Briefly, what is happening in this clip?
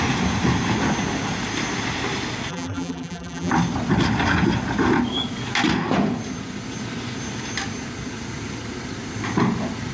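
CAT 312C hydraulic excavator working rock.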